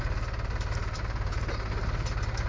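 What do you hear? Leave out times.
Mahindra 275 DI tractor's three-cylinder diesel engine running steadily at low speed while pulling a loaded trolley, a low chugging note with a clattery diesel knock.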